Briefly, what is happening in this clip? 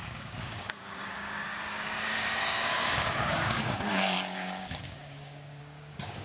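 Rally cars driven hard on a tarmac stage.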